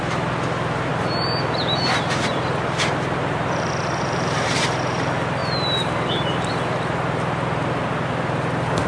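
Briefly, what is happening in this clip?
Outdoor ambience: a steady noise with a low hum under it and a few faint, high bird chirps.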